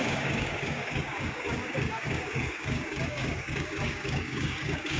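Diesel engine of a mobile crane running steadily during a lift, with a low, even throb.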